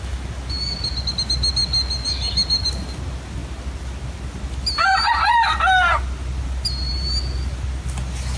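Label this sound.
rooster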